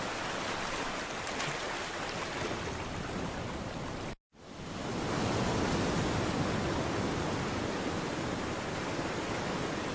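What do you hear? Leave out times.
Sea waves washing steadily, swelling now and then as a wave breaks.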